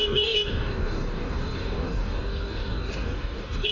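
Two-wheeler riding in slow, heavy city traffic: a steady engine and road rumble, with a vehicle horn beeping in quick repeated toots, about four or five a second, in the first half-second and again near the end.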